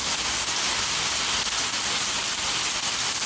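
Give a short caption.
Steady rain falling.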